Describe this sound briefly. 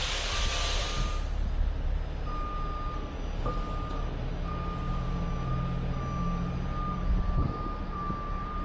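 Miller rotator tow truck on a Peterbilt chassis working its boom: a warning alarm beeps over and over on one pitch while the diesel engine runs underneath.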